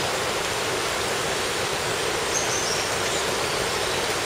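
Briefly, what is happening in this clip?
Steady rush of a shallow forest stream, with a few faint, short high chirps over it.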